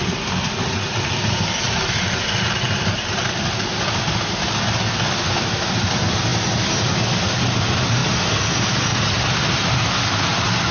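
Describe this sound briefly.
Märklin H0 model steam locomotives and coaches running on metal Märklin M-track: a steady rolling rumble and hiss of wheels on the stamped-metal track, with a low hum underneath, growing slowly louder.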